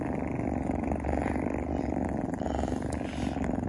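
Sphynx cats purring steadily, a mother cat nursing her suckling kittens, the purr swelling and easing in a slow rhythm.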